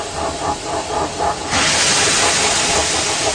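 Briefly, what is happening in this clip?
Steam locomotive hissing steam.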